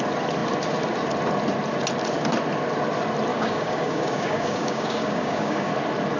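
Steady din of a busy city street, passing traffic mixed with the murmur of a crowd, with a couple of sharp clicks near the middle.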